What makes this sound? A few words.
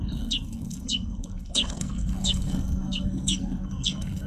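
sparrow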